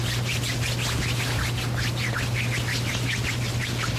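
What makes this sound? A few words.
hands rubbing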